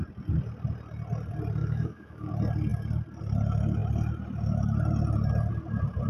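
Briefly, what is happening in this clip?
Mahindra Arjun 555 DI tractor's four-cylinder diesel engine running as it tows a loaded trailer.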